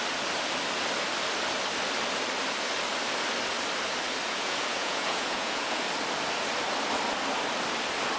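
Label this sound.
stream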